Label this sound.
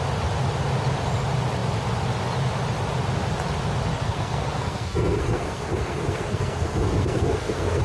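golf club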